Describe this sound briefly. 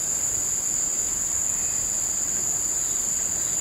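A chorus of insects singing in one steady, high-pitched drone, with a few brief breaks.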